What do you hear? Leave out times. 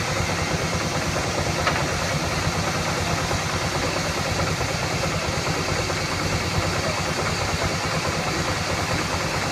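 A.B. Farquhar steam traction engine running steadily.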